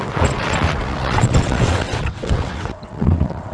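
Rustling and irregular knocks from a camera being handled against fabric and stubble close to the microphone, loudest right at the start.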